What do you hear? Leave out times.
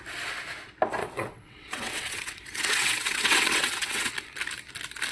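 Unboxing handling noises.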